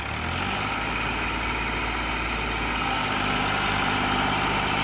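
Farmtrac 60 tractor's diesel engine running under load as it strains to pull a fully loaded sand trolley through loose sand. The steady engine note grows slightly louder about three seconds in.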